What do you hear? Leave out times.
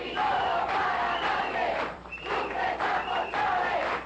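A crowd chanting a slogan in unison.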